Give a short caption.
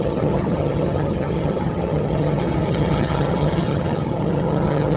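Helicopter hovering with a tree-trimming saw boom hung beneath it.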